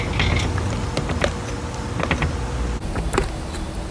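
A few small, sharp plastic clicks and taps as a squeeze bottle of aloe gel is handled and squeezed over a plastic mixing bowl, with a low steady rumble underneath.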